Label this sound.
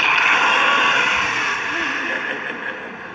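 rushing water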